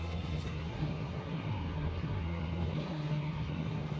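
A steady low hum of background noise, with a couple of faint clicks of rigid plastic card holders being handled in the first second.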